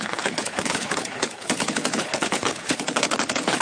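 Machine-gun fire from a belt-fed machine gun: rapid shots in a near-continuous stream that stops just before the end.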